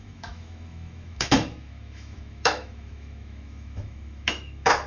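Metal adjustable shower curtain rod and its end fittings clinking and knocking as they are handled and fitted together: about six sharp metallic knocks with brief ringing, the loudest about one and a half seconds in and near the end.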